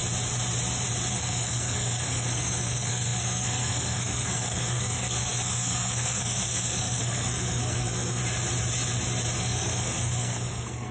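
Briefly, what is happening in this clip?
Seasoned chicken breasts frying in oil in a stainless steel pan: a steady sizzle, with a few brief louder flares.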